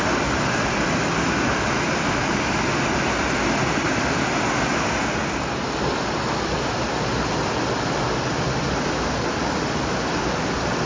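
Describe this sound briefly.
Steady rushing of a river and a small waterfall pouring over rocks.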